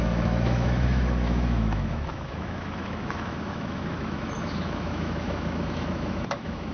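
A low steady drone ends about two seconds in, leaving the quieter sound of a Volkswagen Transporter van rolling slowly across a dirt clearing and coming to a stop. There are small clicks throughout, and one sharp click near the end.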